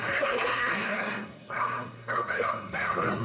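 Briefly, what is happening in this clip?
Free-jazz saxophone blown hard in harsh, overblown honks and screeches.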